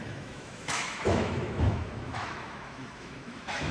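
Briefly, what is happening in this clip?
Ice hockey play in an arena: five sharp bangs against the boards.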